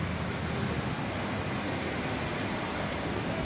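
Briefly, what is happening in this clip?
Steady city street noise: a continuous low rumble and hiss of road traffic.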